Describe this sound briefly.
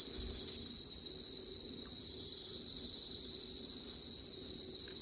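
Crickets chirring steadily in one high, unbroken tone.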